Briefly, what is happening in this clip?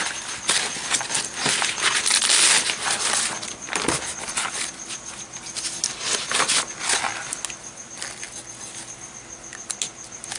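Sheets of printed paper being handled and shuffled.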